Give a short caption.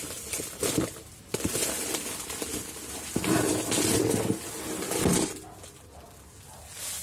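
Clear plastic shrink wrap being peeled and pulled off a cardboard box, crinkling in irregular bursts with small crackles.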